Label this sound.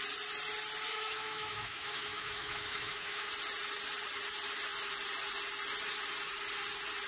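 angle grinder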